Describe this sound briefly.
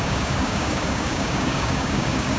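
Flash floodwater rushing past as a steady, unbroken noise with no distinct events.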